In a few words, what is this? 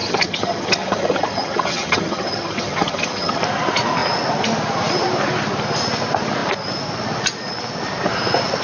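insect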